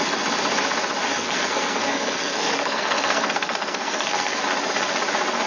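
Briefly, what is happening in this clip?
Large single-rotor lifting helicopter hovering close overhead with a long cable slung beneath it, its rotor and engine running at a steady, loud level, with a steady high whine on top.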